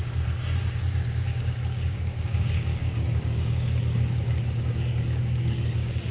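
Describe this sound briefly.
Antique farm tractor engine running steadily with a low, even hum.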